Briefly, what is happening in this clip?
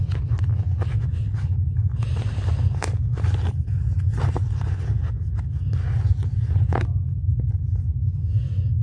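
A paper sheet of sticker tabs rustling and crinkling as fingernails pick and peel a sticky tab off it, with sharp little clicks.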